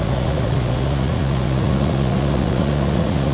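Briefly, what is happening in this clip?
Cessna 150's four-cylinder Continental O-200 engine and propeller droning steadily in flight, heard from inside the cabin.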